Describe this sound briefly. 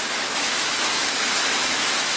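Heavy rain pouring steadily, a dense even hiss.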